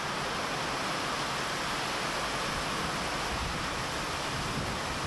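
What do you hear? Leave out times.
Heavy tropical rain pouring down, a loud, steady hiss.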